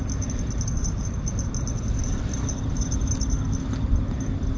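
Outdoor waterside background: a low, uneven rumble of wind and water with a fast, high-pitched ticking running over it.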